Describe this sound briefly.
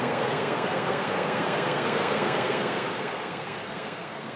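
A small stream running over mossy rocks: a steady rush of water.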